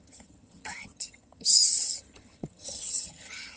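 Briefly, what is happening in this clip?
A child whispering in about three short, breathy bursts, with a few faint taps between them.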